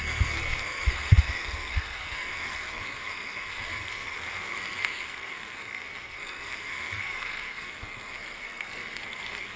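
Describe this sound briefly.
River rapids rushing steadily around a whitewater kayak.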